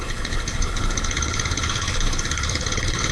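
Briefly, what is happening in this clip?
Motorcycle engine running steadily while the bike is ridden, with a continuous low rumble.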